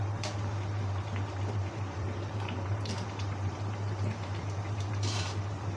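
Sauce bubbling at a boil in a wok on a gas stove, with a few light clicks and a short scrape from a metal ladle moved through the wok about three and five seconds in.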